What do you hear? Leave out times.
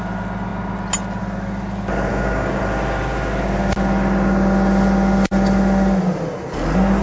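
Truck-mounted crane's engine running steadily at raised revs as it hoists a load, its note stepping abruptly up and down a few times.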